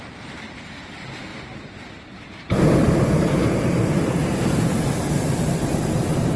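Hot-air balloon's propane burner firing in one blast of about four seconds, starting suddenly about two and a half seconds in and cutting off suddenly near the end.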